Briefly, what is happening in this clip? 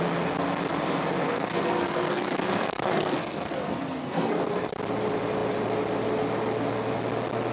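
Karosa B 732 city bus's diesel engine pulling hard uphill, heard from inside the bus: its pitch climbs slowly and steadily.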